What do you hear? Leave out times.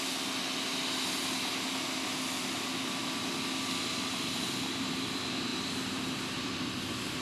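New Holland tractor running steadily under load, driving a McConnel boom-mounted circular-saw head that gives a constant high whine over the engine.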